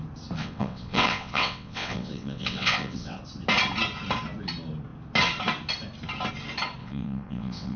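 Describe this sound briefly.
Irregular metal clanks and clinks of heavy steel snowplow push-plate and mount parts being moved, knocked together and set down.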